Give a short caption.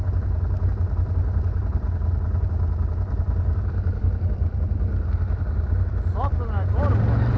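ATV engine running.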